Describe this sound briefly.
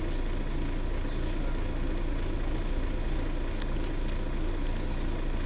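Mercedes-Benz Citaro Facelift city bus engine idling steadily, a constant low hum that neither rises nor falls.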